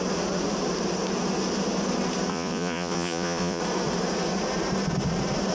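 Honey bees buzzing over an open hive's frames, a steady hum, with a short click about three seconds in and a brief low bump about five seconds in.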